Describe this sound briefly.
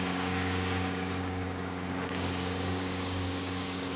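Wooden boat's engine running steadily at cruising speed, with the rush of water along the hull.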